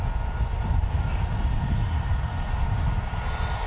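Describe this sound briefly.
Live-fire gunnery from M1 Abrams tanks: a loud, continuous rumble of gunfire and explosions.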